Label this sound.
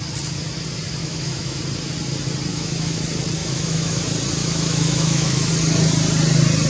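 vehicle engine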